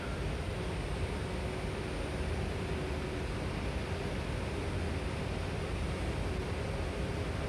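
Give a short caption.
Steady machinery drone with a constant hum underneath.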